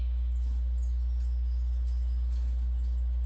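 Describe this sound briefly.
Bird songs from a bird video playing through computer speakers.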